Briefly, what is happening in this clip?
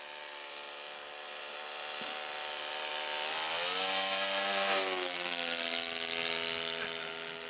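O.S. FS-40 Surpass four-stroke glow engine on a model motor glider running steadily in flight.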